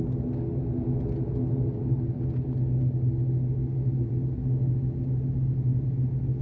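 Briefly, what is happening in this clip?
Turboprop airliner's engines and propellers running, heard inside the cabin as the plane rolls along the runway after landing.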